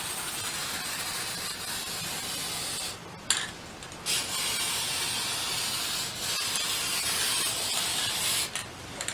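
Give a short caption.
Aerosol can of spray glue hissing in two long, steady sprays.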